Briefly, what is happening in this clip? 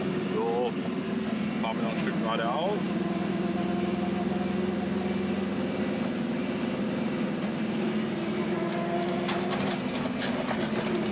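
Goggomobil's small two-stroke twin engine running steadily as the car drives along, heard from inside the cabin as an even drone.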